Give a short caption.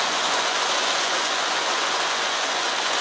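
Heavy rain pattering steadily on the car's roof and windshield, heard from inside the car, with a few sharp ticks scattered through it.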